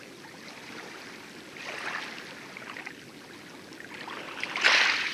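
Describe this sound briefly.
Wooden oars of a small rowboat dipping and pulling through calm lagoon water.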